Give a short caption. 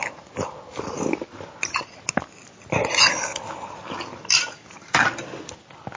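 Close-up eating sounds of idli and sambar: chewing and mouth noises, sips from sambar bowls, and scattered small clicks of spoons against ceramic bowls and plates.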